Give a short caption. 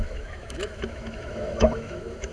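Muffled underwater sound from a camera submerged in a swimming pool during underwater rugby.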